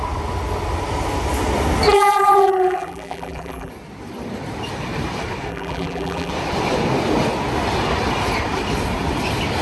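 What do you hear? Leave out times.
Approaching freight train's electric locomotive sounds one short horn blast.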